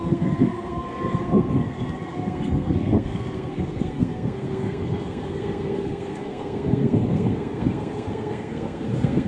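Suburban electric multiple-unit (EMU) local train pulling away over the junction tracks. Its wheels knock sharply over points and rail joints, a few times early on and again near the end, over a steady running rumble and a thin, level electric whine.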